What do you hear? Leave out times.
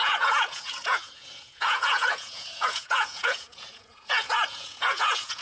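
Two Pungsan dogs quarrelling face to face, barking and yapping at each other in quick volleys.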